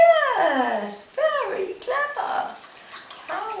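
A voice making about three drawn-out, pitched sounds. Each rises briefly and then slides down in pitch, the first and longest lasting about a second.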